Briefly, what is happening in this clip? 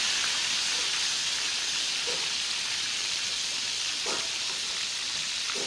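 Whole tilapia coated in egg and flour deep-frying in hot oil in a wok.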